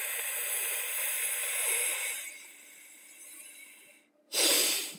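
A man breathes in long and audibly through the mouth, a hiss that is loudest for about three seconds and then fades out about four seconds in. After a short pause comes a sharp exhale through the nose lasting under a second. This is the 'bear breath' of Cossack Spas breathing practice: a long mouth inhale followed by a forceful nasal exhale.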